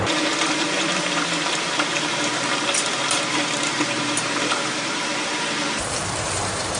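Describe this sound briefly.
Butter sizzling in a frying pan as corn cobs fry, a steady hiss that changes abruptly several times as short clips are cut together.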